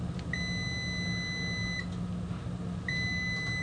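Hanmatek DM20 multimeter's continuity beeper sounding twice, each a steady high beep of about a second and a half, over a steady low hum.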